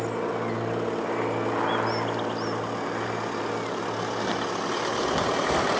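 Jet airliner engines running: a steady droning hum, joined about five and a half seconds in by a louder, rougher rushing rumble.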